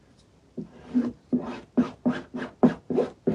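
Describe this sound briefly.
Fingertips rubbing over a silkscreen transfer laid on a burlap board.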